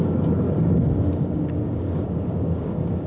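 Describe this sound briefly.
Steady road and wind noise inside a moving car at highway speed.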